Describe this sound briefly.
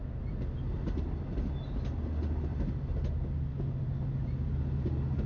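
Long Island Rail Road diesel train passing close by: bilevel coaches roll past with rapid wheel clicks over the rail joints.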